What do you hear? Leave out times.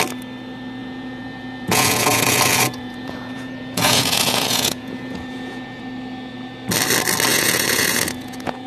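Arc welding on a car exhaust pipe with a Lincoln Electric welder.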